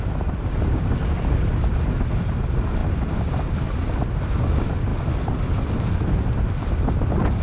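Wind buffeting the microphone: a loud, steady, rumbling noise.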